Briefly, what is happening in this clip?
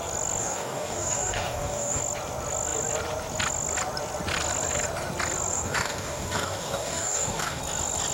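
Thoroughbred horse galloping on turf.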